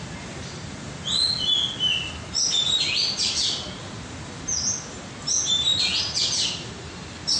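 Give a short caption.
Oriental magpie-robin singing.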